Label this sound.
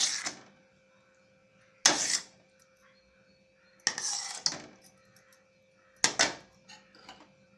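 ladle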